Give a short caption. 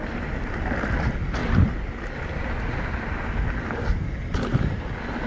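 Wind rushing over the camera microphone as a mountain bike rolls fast down a dirt singletrack, with tyre noise on the dirt and a few sharp knocks and rattles from the bike over bumps.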